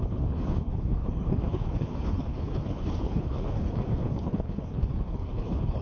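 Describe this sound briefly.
Rushing airflow from paraglider flight buffeting an action camera's microphone: loud, steady wind noise, heaviest in the low end.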